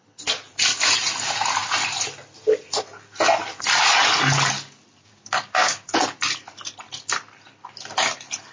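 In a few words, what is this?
water splashing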